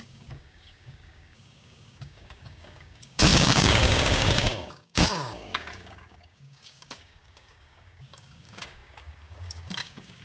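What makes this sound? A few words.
power tool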